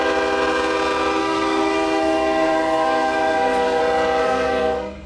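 Union Pacific diesel freight locomotive's air horn sounding one long blast, several notes together held steady, cutting off sharply near the end.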